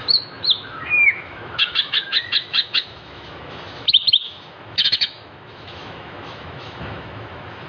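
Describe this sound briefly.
Male cucak ijo (greater green leafbird) singing in bursts: sharp chirps, short gliding whistles and rapid trills of clipped notes.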